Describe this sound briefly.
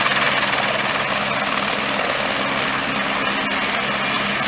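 Light turbine helicopter running close by: a steady high turbine whine over rotor noise.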